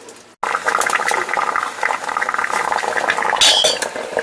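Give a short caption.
A metal ladle clinks and scrapes against ceramic ramekins in a stainless steel steamer pot.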